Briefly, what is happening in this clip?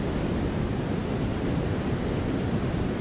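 Steady rush of river water tumbling over falls and rapids, an even, unbroken roar.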